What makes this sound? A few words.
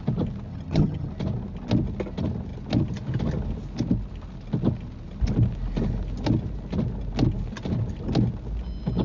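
windshield wipers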